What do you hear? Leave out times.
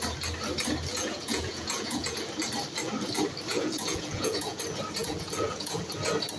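Spring coiling machine running steadily, its wire feed and cutter making a fast, even mechanical clatter as small compression springs are formed from steel wire.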